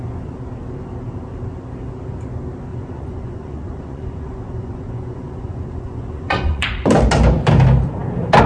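A pool stroke about six seconds in: the cue tip strikes the cue ball with a sharp click, and the balls knock together as the 14 ball is stun-shot into a pocket. Thunks and rumbling follow as the ball drops and rolls through the table. Before the shot there is only a steady low hum.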